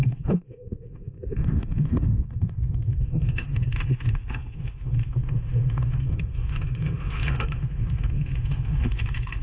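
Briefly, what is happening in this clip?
A 6-inch suction gold dredge heard from underwater, muffled through the camera's waterproof case: a steady low rumble with frequent clicks and knocks of gravel being drawn into the suction nozzle.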